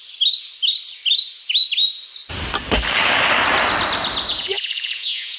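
A bird repeating a quick, descending high chirp, about three calls a second. Around two seconds in, a rush of noise rises to a single sharp crack, the loudest sound, then fades over about two seconds.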